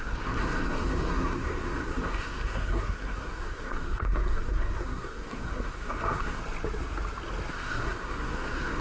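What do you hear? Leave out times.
Water rushing and slapping against a Hobie Cat catamaran's hull as it sails upwind through choppy water in a strong wind, with irregular splashes.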